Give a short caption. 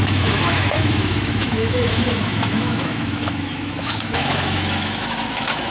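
Small clicks and taps as metal clamps are worked off a fan heater's element housing.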